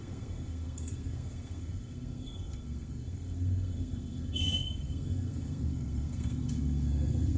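Low rumble of background road traffic that grows louder toward the end, with a brief horn-like toot about four and a half seconds in.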